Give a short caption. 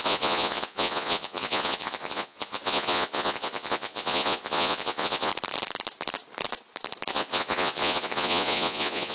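Fantasy Reality 500 g fireworks fountain burning.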